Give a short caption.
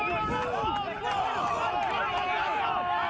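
Many rugby players' voices shouting over one another.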